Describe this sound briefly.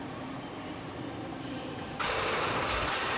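Iron weight plates on a loaded barbell clanking during a set of bench presses.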